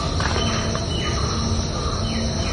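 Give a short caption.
Insects keep up a steady high-pitched drone, with scattered short bird chirps and a few faint clicks over it.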